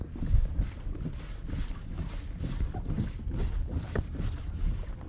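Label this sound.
fishing gear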